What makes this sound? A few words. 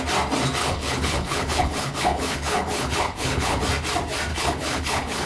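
hand saw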